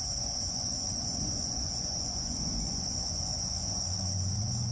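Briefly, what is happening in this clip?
Crickets chirping in a steady, high, continuous trill, with a few brief sharp clicks.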